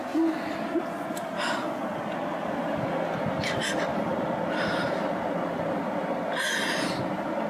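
A woman crying quietly, sniffing and gasping for breath in a handful of short sharp intakes, the loudest near the end.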